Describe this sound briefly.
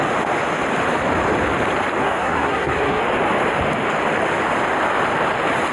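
Steady wash of sea surf breaking on a rocky shore, with wind on the microphone. A few short knocks stand out.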